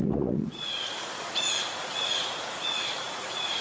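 A low whooshing rumble fades out within the first second. Then comes faint outdoor quiet, with a small bird repeating a short, high chirp about every two-thirds of a second.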